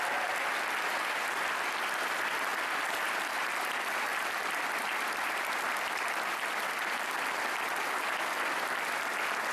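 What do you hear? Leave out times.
Large audience applauding steadily: a long, unbroken standing ovation of many hands clapping.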